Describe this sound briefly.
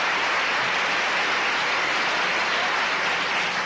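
Large theatre audience applauding steadily.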